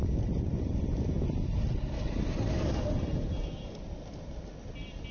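Steady low rumble of a moving open vehicle with wind on the microphone, easing off a little in the second half.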